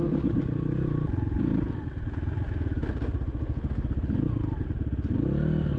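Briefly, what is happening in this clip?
Crossfire RM 250 dirt bike engine running while riding a rough dirt track, its note rising and falling with the throttle.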